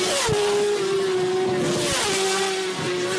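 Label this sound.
motorcycle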